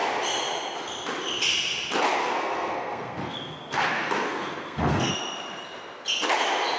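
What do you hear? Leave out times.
Squash rally.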